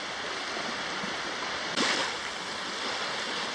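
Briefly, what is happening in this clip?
Small waves lapping and washing up onto a sandy beach: a steady surf hiss.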